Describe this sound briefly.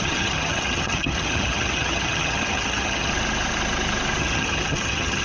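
Vehicle engine idling steadily.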